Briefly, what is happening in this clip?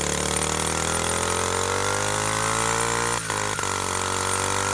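Small Honda mini dirt bike engine revving.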